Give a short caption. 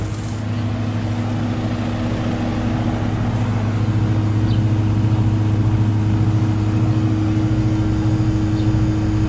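2011 Goodman 2.5-ton package heat pump running in cooling mode, with a loud, steady hum over the compressor and condenser fan. The owner suspects the contactor or the blower is causing the hum.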